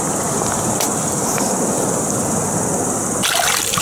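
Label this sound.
water splash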